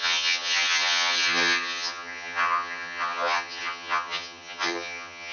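Crisp fried tortilla pieces crackling and rustling as they are dropped into a pot of hot salsa and stirred in with a spoon, with wet sloshing. Irregular crunches, a few of them sharper, about a second in and again past the middle.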